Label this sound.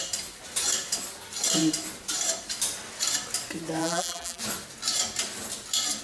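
metal pipe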